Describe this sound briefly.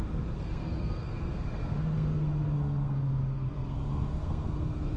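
Yamaha FJR 1300's inline four-cylinder engine running under way.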